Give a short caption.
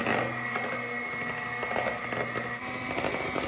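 Handheld electric mixer running steadily, its beaters whisking egg whites in a ceramic bowl, with a constant motor whine and a few sharp clicks.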